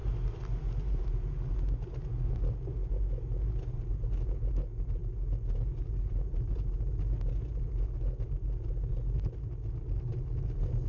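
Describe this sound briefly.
Bicycle rolling over cobblestone paving, heard through the bike-mounted camera: a loud, continuous low rumble with a dense rattle of small jolts from the stones.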